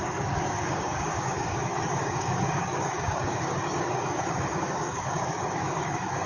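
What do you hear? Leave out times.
Steady background room noise, an even hiss with a faint low rumble and no speech.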